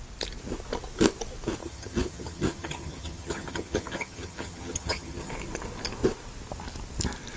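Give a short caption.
Close-miked biting and chewing of a burrito crusted in crushed Flamin' Hot Cheetos: an irregular run of crunches and mouth clicks, with a few sharper crunches standing out.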